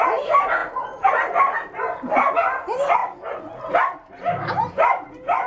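A dog whining and yipping in a rapid run of short cries, worked up over a cat hidden in a hole in the floor.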